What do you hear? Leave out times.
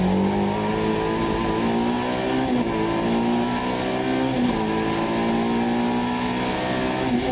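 Peugeot 205 1.3 Group A race car's four-cylinder engine, heard from inside the cabin, running hard at high revs under load.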